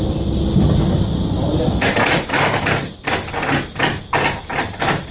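A plywood cat-flap panel is pushed up into a sliding door's frame, making a quick run of light knocks and rattles, about three a second. Before that there is a short stretch of steady background hum.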